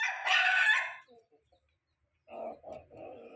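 Rooster crowing: one loud crow in two parts with a short break, ending about a second in. After a pause, a lower-pitched call starts about two and a half seconds in.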